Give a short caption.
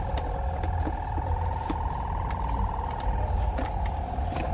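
Scattered light clicks and knocks as a car steering wheel is handled and offered up to the steering column, over a steady buzzing tone with a fast flutter.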